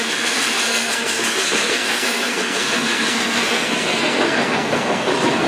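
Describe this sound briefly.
Long freight train of covered hoppers and tank cars rolling past at speed, its wheels clattering steadily over the rails, with a steady low drone running underneath.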